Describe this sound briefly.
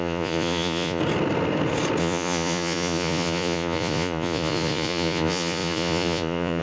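Wood lathe running while a hand-held gouge cuts away the tenon of a spinning walnut blank. The cutting hiss comes and goes in repeated passes over the lathe's steady hum.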